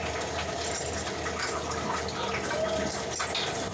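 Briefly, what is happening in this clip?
Water running from a kitchen tap, with light clinks of utensils or dishes scattered through it.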